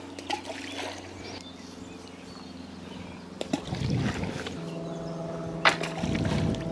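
Balls of groundbait laced with maggots landing in the pond with faint splashes, a few seconds apart, over a faint steady low hum. This is the opening baiting of the swim.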